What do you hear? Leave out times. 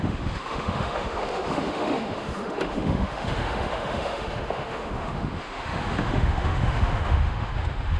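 Small waves washing and foaming over a rocky shoreline, with wind buffeting the microphone.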